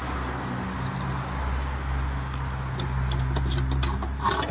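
Hand tools clicking and clinking on metal fittings around the turbo and exhaust manifold of a diesel engine, irregular at first and then a louder cluster near the end, over a steady low hum.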